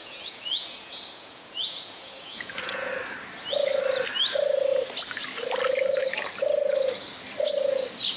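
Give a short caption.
Birds calling.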